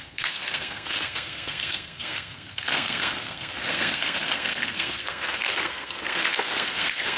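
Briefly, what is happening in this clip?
Dry fallen leaves and dead sticks crunching, rustling and crackling as a person walks over them and handles dry branches.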